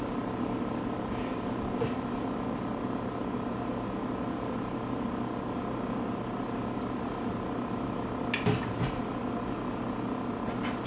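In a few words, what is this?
mixing bowl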